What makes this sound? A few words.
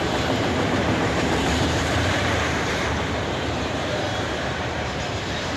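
freight train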